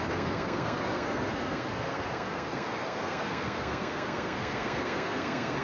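Black Sea surf washing up a sandy beach in low, foamy waves: a steady rush of water.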